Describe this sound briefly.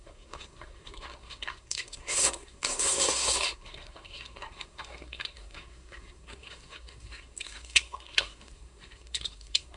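Close-miked eating sounds: steady chewing with many small crunches, from fresh spicy kimchi and kalguksu noodles.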